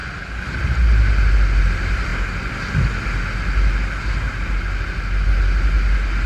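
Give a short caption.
Paramotor engine running steadily at one constant pitch, heard from the pilot's harness.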